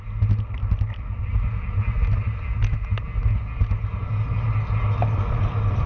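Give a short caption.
Wind rushing over the microphone of a handlebar-mounted camera on a road bike at speed, with tyre and road noise and frequent sharp clicks and rattles.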